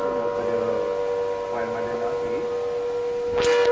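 A steady, even hum made of a few fixed tones. It is interrupted near the end by a brief, loud rustle or knock lasting under half a second.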